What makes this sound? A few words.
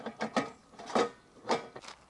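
bread knife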